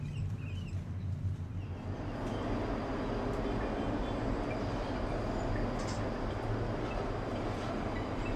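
Steady mechanical running noise of a cable car cabin travelling along its cables, heard from inside the cabin; it sets in about one and a half seconds in after a low hum.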